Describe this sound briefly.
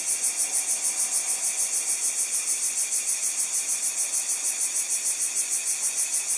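Loud chorus of cicadas.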